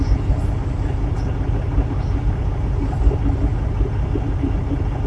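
Steady low rumble of a truck's diesel engine running, heard from inside the cab.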